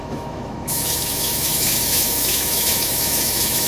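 A bathroom tap turned on about a second in, water then running steadily into the sink.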